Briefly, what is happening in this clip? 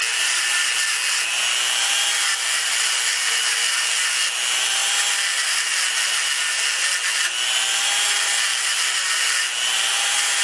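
Dremel rotary tool with a small grinding stone running at high speed, grinding down the heads of the old rivets on a tractor brake shoe to free the worn lining.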